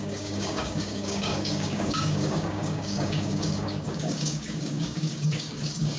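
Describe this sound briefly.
Kitchen tap running into a stainless steel sink while hands are rubbed and rinsed under the stream, washing off a dried rice scrub.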